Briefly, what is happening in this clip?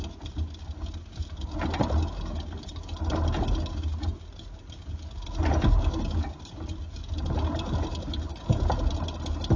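Plastic hamster exercise wheel spinning under a running hamster.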